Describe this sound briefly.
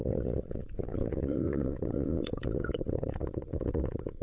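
Underwater sound from a camera housing as a freediver swims: a steady, muffled low rumble of water moving past the housing, with scattered small clicks and ticks.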